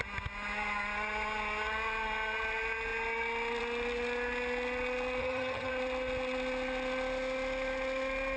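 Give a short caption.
125 cc two-stroke racing kart engine heard from onboard at high revs, its pitch climbing slowly along a long stretch.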